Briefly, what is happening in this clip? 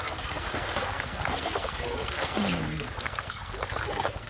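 Shallow canal water sloshing and splashing continuously as people wade and move through it, with many small irregular splashes.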